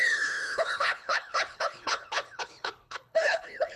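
A person laughing hard in quick high-pitched bursts, about four a second, opening with a long high squeal just after a sharp knock.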